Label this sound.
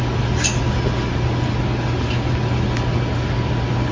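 hum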